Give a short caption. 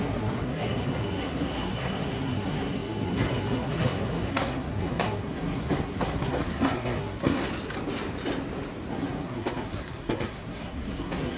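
Indian Railways passenger coach rolling slowly over points and rail joints.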